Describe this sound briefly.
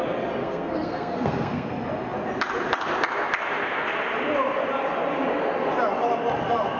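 Many voices talking at once in an echoing sports hall.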